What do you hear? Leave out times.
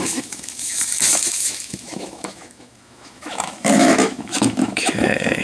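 Cardboard rustling and scraping as a large boxed vinyl record set is worked out of its snug packaging and brought onto a wooden tabletop.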